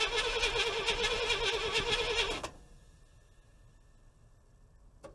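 Starter cranking the IH 345 V8 for about three seconds with an even rhythmic pulse, then cutting off abruptly without the engine firing. It cranks but won't start for lack of spark: the distributor's magnetic pickup is not triggering the ignition control module.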